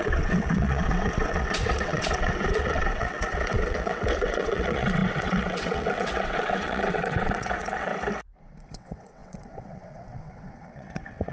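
Underwater recording of boat engines running, a steady drone and rumble with scattered sharp clicks. About eight seconds in it cuts off suddenly to a faint hiss with a few clicks.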